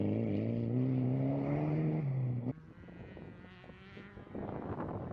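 Rally-prepared Mitsubishi Galant VR4's turbocharged four-cylinder engine under hard acceleration, its pitch climbing, then dropping briefly before the loud note cuts off abruptly just under two and a half seconds in. After that the engine is heard quieter and from further away, rising again near the end.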